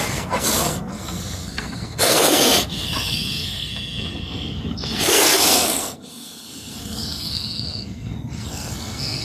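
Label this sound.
snake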